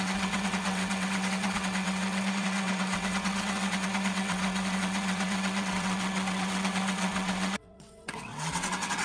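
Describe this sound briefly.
Philips countertop blender motor spinning up and running steadily, grinding raw mackerel tuna with ice water into a thick fish paste.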